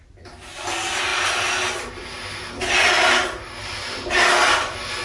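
Hands rubbing the parts of a disassembled Tenga masturbation cup: four rubbing strokes, the first and longest about half a second in, the others shorter.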